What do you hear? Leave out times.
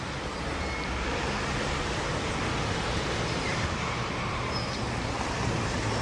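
Steady street traffic with trolleybuses and cars passing.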